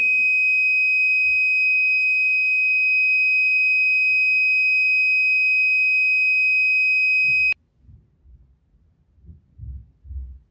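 Small piezo buzzer on a 555 IC tester giving one loud, steady high-pitched tone that cuts off suddenly about three-quarters of the way through; this tone is shown for a faulty NE555 chip in the socket. A few faint knocks follow near the end.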